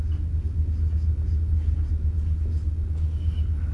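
A steady low rumble in the background, with faint marker strokes on a whiteboard.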